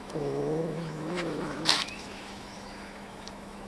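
A cat's long, low, wavering meow lasting about a second and a half, followed just after by a brief sharp noise, the loudest moment.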